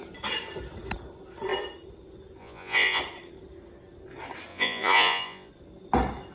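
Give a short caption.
Kitchen knife slicing strawberries on a ceramic plate.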